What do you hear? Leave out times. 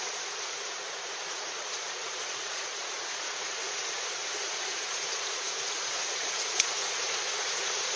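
Shallow, rocky river running fast over stones in small rapids: a steady rushing of water, with a few brief clicks late on.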